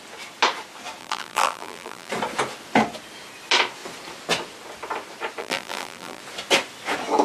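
Scattered light knocks, clicks and short rubbing sounds of hand work with wood, leather and tools, irregularly spaced, the sharpest knock about one and a half seconds in.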